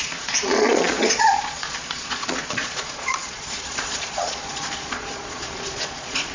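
Five-week-old pumi puppy scrabbling in a wicker basket and onto a tiled floor: small scratches, clicks and scuffs, with a short whine about a second in.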